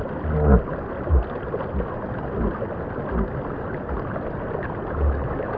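Shallow stream babbling as it runs over a flat rock bed: a steady gurgling rush, with a few low bumps.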